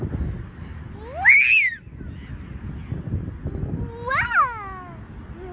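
A toddler squealing on a swing: two high squeals that rise and fall in pitch, about three seconds apart, each at the same point of the swing.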